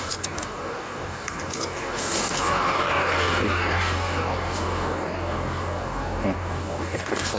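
An engine running nearby, swelling to its loudest about two and a half to three and a half seconds in and then easing off, with a few short knocks and clicks near the end.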